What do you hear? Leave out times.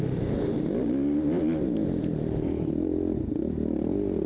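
Several motocross bike engines revving hard and dropping back, their pitches rising and falling over one another.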